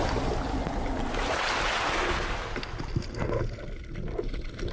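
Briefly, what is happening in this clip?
Rushing sea water and wind noise.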